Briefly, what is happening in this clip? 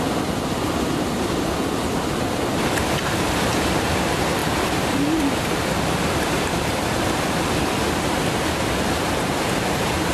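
Rushing stream water tumbling over rocks in a steady, even rush.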